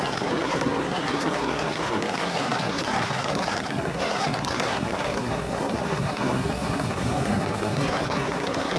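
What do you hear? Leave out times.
Heavy wind noise buffeting the microphone, with a vehicle running underneath it; the level rises and falls a little but never stops.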